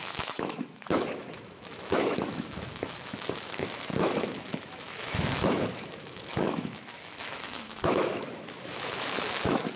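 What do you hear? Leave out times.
Aerial fireworks going off in quick succession.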